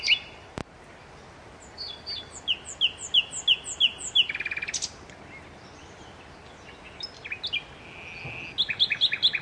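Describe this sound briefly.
Common nightingale singing: varied phrases with short pauses between them, including a run of clear whistled notes and quick repeated chirps.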